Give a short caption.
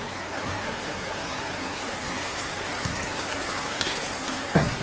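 Hot oil sizzling steadily around a konda kavum deep-frying in a small pan, with a few short knocks of the skewer and ladle against the pan.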